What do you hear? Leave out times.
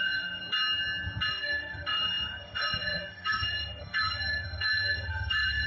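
A train's bell ringing in an even, rapid rhythm, growing louder as the train approaches.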